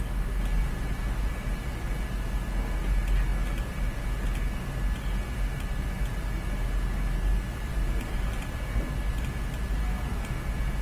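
Steady low electrical hum with a faint steady whine above it, a background of recording noise, broken by scattered soft computer mouse clicks.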